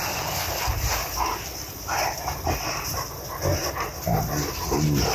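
Boerboel dogs playing, with a few short, scattered vocal sounds and a brief, lower-pitched call near the end.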